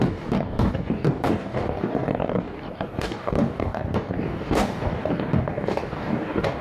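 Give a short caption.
Aerial fireworks going off in an unbroken barrage.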